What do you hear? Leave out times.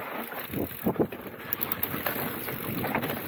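Downhill mountain bike descending a loose, dusty, rocky trail: tyres crunching over dirt and stones, with frequent sharp clattering knocks as the bike hits rocks and roots.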